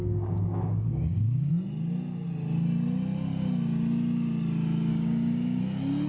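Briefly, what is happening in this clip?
A Fox-body Mustang's engine launching off a drag-strip line and accelerating hard, its pitch climbing and dropping back at each gear change before it fades away.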